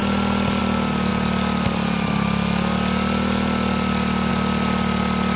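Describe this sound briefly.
Briggs & Stratton 318 cc single-cylinder air-cooled engine running, its speed changed by hand at the carburettor linkage.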